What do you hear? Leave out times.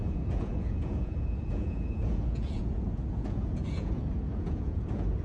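New York City subway train pulling out of an elevated station.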